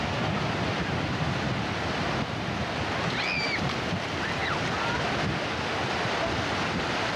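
Ocean surf breaking and washing into the shallows, a steady rushing noise with wind buffeting the microphone. A short high-pitched call rises and falls about three seconds in.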